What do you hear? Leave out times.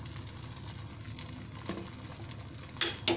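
Beaten egg with onion, green chilli and tomato frying in a little oil in a nonstick pan: a soft sizzle with scattered small pops over a low steady hum.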